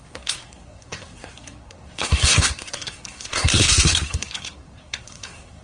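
Tao Tao DB17 125cc single-cylinder pit bike engine being kicked over twice, sputtering briefly each time through its aftermarket muffler without catching: a cold engine trying to start without choke.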